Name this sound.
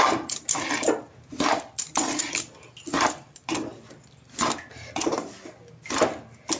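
spatula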